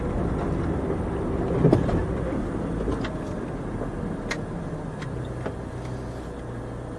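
Car interior noise while driving: a steady low engine and road rumble that eases off as the car slows to a stop, with a few faint ticks in the cabin.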